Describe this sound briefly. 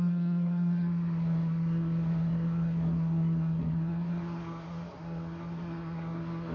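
Large diesel engine of a Komatsu PC600 hydraulic excavator running at a steady throttle while it digs, giving a loud, even, low drone.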